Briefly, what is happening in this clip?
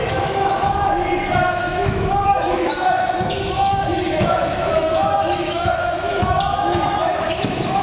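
A basketball game in a school gymnasium: a basketball bouncing on the hardwood floor as it is dribbled, with players and onlookers calling out indistinctly throughout.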